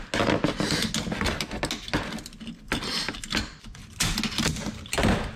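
Car head unit's metal CD/DVD drive mechanism being handled and worked at with a screwdriver: a steady run of small metallic clicks, taps and rattles, with a few sharper knocks in the second half.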